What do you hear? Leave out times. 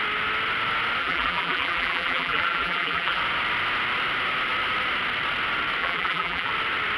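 A 600cc race motorcycle's engine at speed, heard onboard, its revs rising and falling through the corners under a steady rush of wind noise.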